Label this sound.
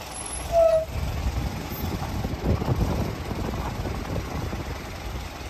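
fire engine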